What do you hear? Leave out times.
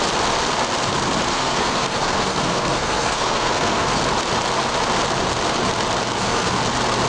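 Heavy rain beating on a moving car's roof and windshield, heard from inside the cabin as a steady, dense hiss, with a low engine hum underneath.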